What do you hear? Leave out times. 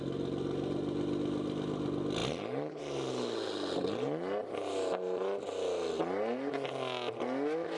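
Nissan Skyline GT-R R34's RB26DETT twin-turbo inline-six. It first holds a steady note.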